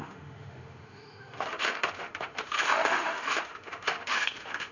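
Electrical insulating tape being pulled off its roll and wrapped around a wire joint: a crackling rip starting about one and a half seconds in and lasting about three seconds.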